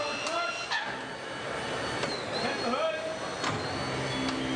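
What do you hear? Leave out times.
A battery-powered hydraulic rescue tool's motor runs in long stretches, a steady high whine with a lower hum underneath, broken by knocks and clicks as the tool works on the car's hood. A crowd murmurs in the background.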